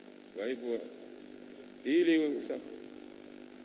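Two short snatches of indistinct speech, the second louder, over a steady hum.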